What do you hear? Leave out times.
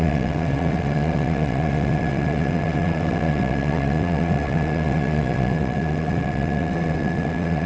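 Passenger ferry boat's engine running steadily under way, with the rush of water from its wake.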